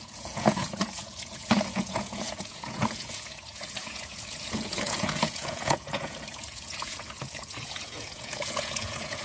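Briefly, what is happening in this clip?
Water running into a plastic bucket and splashing as a hand swishes and rubs muddy toy vehicles in it, with a few sharp knocks as the plastic toys are handled.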